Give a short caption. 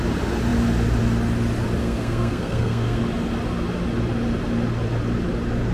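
Electric commuter train at the station giving a steady mechanical hum, with a low pitched drone that fades in and out over a constant noise.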